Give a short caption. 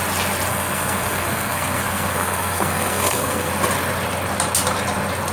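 Sugar syrup boiling hard in a pot on a gas burner, a steady bubbling hiss.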